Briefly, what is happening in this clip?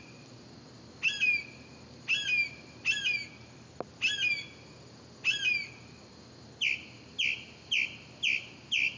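Northern mockingbird singing at night: a string of different phrases (chirps, quick whistled trills and harsh buzzy notes), each repeated several times before switching to a new one.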